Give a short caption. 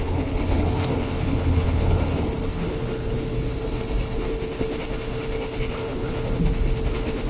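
Coloured pencil scratching on paper in short repeated shading strokes, over a faint steady hum.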